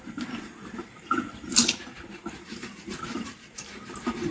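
Rough-sided kitchen sponge scrubbing mould off a cheese rind under a running cold tap: repeated rubbing strokes over the water running into the sink, with one sharper scrape about two seconds in.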